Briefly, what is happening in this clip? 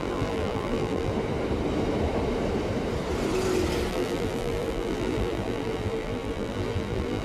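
Bogie hopper wagons of a freight train rolling steadily past at close range. Their wheels make a continuous noise on the rails with a steady hum through it, and it swells briefly a couple of times.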